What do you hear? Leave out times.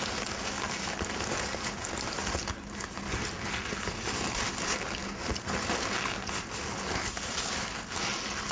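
Close-up rustling and crinkling of a dried-flower arrangement (dried eucalyptus, dried filler sprays and an artificial rose) being handled and stroked by fingers. It makes a continuous, soft, crackly rustle full of small ticks.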